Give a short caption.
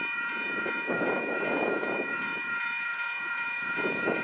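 Railroad crossing signal bells ringing steadily as the gates rise.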